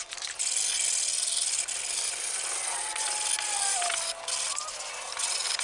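Hand block sanding of cured body filler with 80-grit sandpaper on a short rigid sanding block: a steady scratchy rubbing hiss of paper over the filler.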